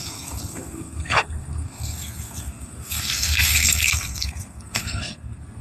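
Wet mud and water squelching and dripping at a flooded eel burrow in paddy mud, mostly faint. There is a louder splashy stretch from about two and a half to four seconds in, and a few sharp clicks.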